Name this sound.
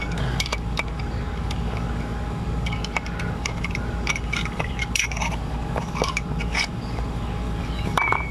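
pick tool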